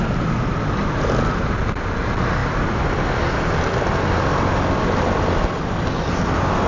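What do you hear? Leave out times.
Honda SH125i scooter's single-cylinder engine running while riding through city traffic, with a steady heavy rumble of wind on the microphone and surrounding car traffic.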